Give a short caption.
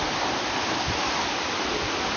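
Jeongbang Waterfall's falling water, a steady, dense rush of noise.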